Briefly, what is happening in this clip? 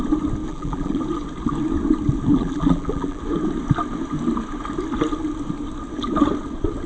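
Low, steady rush and gurgle of water picked up by a camera held underwater, with scattered faint clicks.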